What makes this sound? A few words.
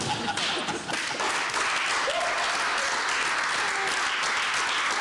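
crowd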